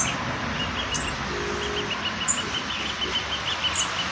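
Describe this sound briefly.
Outdoor ambience: birds chirping, with a rapid run of short repeated chip notes and a few higher calls.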